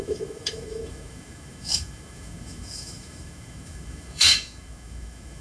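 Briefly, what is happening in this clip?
Close handling of a metal whipped-cream charger and a 3D-printed plastic torpedo body on a wooden tabletop.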